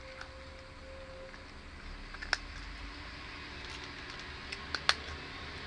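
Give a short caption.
A cat crunching dry kibble from a steel bowl.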